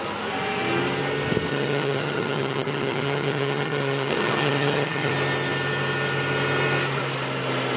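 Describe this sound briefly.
Trackless MT7 tractor's diesel engine and hydraulic boom flail mower running steadily, the engine's pitch shifting several times as the boom is moved and loaded.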